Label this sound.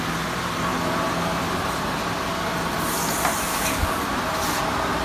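machinery hum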